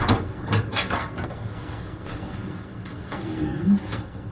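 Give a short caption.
Steel wrecking bar scraping, rubbing and clinking against an old two-inch metal bathtub drain flange as it is levered around to break the flange loose.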